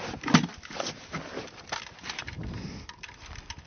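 Handling noise from an AK-pattern rifle being picked up on a plywood board: two sharp clacks about half a second apart, then softer knocks and the rustle of gear.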